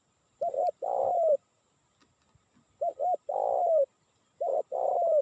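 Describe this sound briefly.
Spotted dove (tekukur) cooing.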